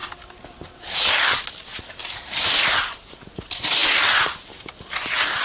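Slow, even steps through deep snow, about one every second and a half.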